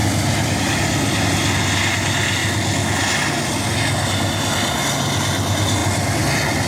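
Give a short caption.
Diesel-electric freight locomotives passing close below, their engines a steady, deep drone.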